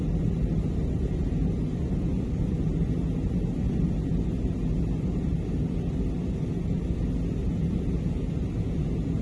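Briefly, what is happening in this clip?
Airliner cabin noise in flight: a steady low rumble that does not change.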